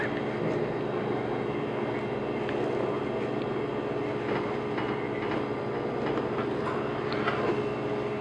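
Steady machine hum holding several low tones without change. A few faint taps from a chef's knife cutting salmon on a plastic cutting board sound over it.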